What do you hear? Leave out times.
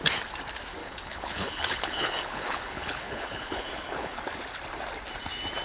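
Black Labrador retriever wading and splashing through shallow creek water with a Canada goose in its mouth, the goose's spread wings dragging in the water, over the steady run of the creek.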